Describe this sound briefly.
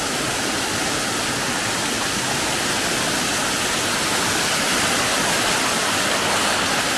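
A shallow river rushing over a low rock ledge in small cascades, a steady wash of water that grows gradually louder.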